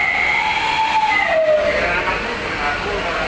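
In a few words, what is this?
vehicle engine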